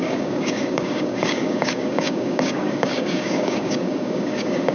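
Light taps on a tablet's glass screen: a run of six evenly spaced taps between about one and three seconds in, then one more near the end, over faint room noise.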